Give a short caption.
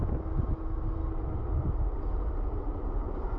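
Super 73 RX electric bike riding at speed on pavement: strong wind buffeting on the microphone over a steady hum from the tyres and drivetrain, the hum shifting in pitch a few times as the speed changes.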